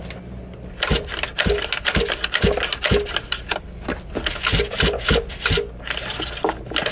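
Pull-start recoil starter on a 50cc Chinese pit bike engine, yanked several times: each pull brings a quick rattle of clicks and a short whirr as the engine turns over, and it never catches.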